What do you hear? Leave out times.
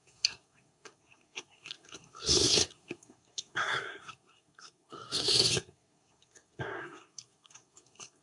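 Ramen noodles being slurped and chewed, in several short, loud bursts with quiet pauses between.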